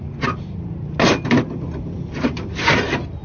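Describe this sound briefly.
Rusty scrap iron pieces knocking and clanking against each other as they are moved about by hand in a wooden crate, with irregular separate knocks.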